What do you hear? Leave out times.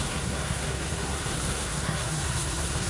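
Riding lawn tractor engine running steadily as the tractor reverses across gravel, back-dragging with its homemade loader bucket lowered.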